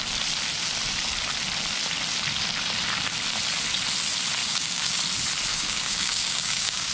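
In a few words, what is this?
frying food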